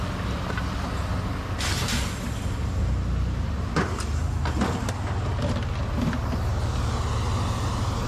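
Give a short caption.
Vehicle driving.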